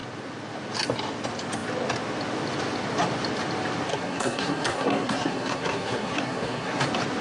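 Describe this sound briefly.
Scattered clicks and light taps of a screwdriver and small metal parts handled against a laptop's aluminium bottom case.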